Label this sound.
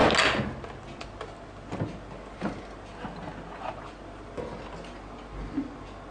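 microwave oven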